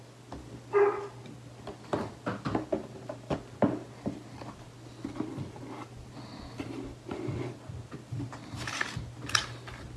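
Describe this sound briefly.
Cardboard trading-card boxes and plastic-wrapped card packs being handled and set down on a table: scattered light taps and knocks.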